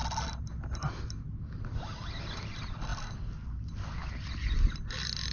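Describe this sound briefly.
Spinning fishing reel cranked in several bursts with short pauses between, its gears and line giving a scratchy whirring, as a hooked fish is reeled in under load.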